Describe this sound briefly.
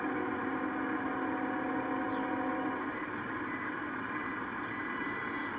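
Street traffic with a steady engine hum from road vehicles.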